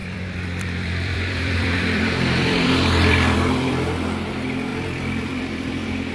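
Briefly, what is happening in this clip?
A motor vehicle passes close by.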